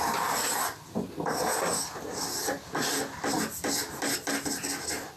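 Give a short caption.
Pencil drawing on a sheet of paper laid on a wooden tabletop: irregular scratchy strokes with short pauses between them.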